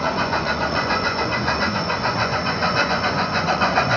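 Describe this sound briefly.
A 1:24-scale model steam locomotive and its freight cars running steadily along the track.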